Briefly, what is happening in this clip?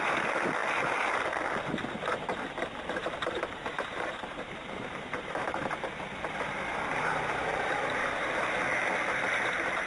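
Gusting wind over a radio-controlled sailing yacht, picked up by a camera on its deck, with the rigging rattling and ticking.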